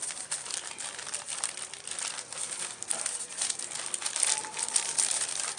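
Thin black plastic nursery pot crinkling as it is squeezed and pressed by hand to loosen the snapdragon's root ball and slide it out for transplanting.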